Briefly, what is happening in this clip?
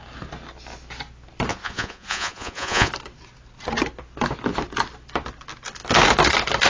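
Clear plastic packaging tray crackling, crinkling and clicking as it is pried apart to free stuck contents.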